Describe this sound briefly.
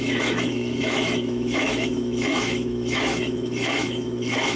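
Maytag MVWP575GW top-load washer running its drain cycle with the basket not turning.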